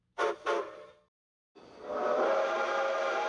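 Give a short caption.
Steam locomotive chime whistle blowing a chord of several notes.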